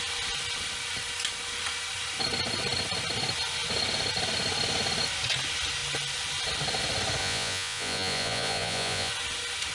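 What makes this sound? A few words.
hand file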